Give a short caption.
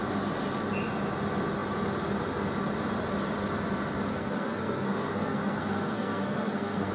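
Class 444 Desiro electric multiple unit standing at a platform, its equipment giving a steady hum with a few fixed tones.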